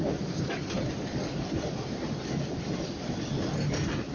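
Running noise of a Kp4 narrow-gauge steam locomotive under way, heard in its cab: a steady rumble with a couple of sharp knocks.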